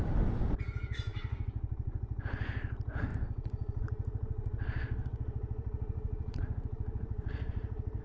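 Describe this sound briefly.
Suzuki Van Van 125 motorcycle riding along, its single-cylinder engine under a rush of wind noise.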